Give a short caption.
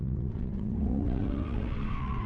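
Stock Ford Mustang GT's 4.6-litre three-valve V8 heard from inside the cabin, its revs climbing and dropping again and again as it is driven sideways.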